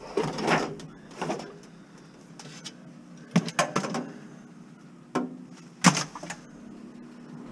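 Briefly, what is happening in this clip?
Irregular clatter and sharp knocks of scrap being shifted and set down in a minivan's cargo area, including the metal frame of a folding lawn chair, over a steady low hum.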